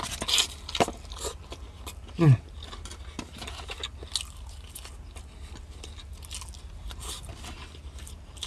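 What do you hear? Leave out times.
Close-up chewing of marinated chicken tikka: irregular wet smacks and small clicks of the mouth and teeth.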